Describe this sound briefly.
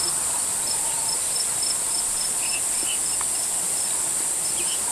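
Bush insects.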